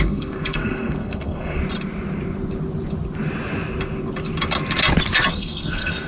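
Sharp clicks and small mechanical rattles from handling a spinning fishing reel, loudest in a short burst about five seconds in. Behind them an insect chirps in an even, high, pulsing rhythm.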